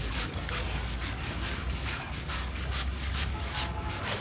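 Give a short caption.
Scrubbing strokes on an elephant's skin.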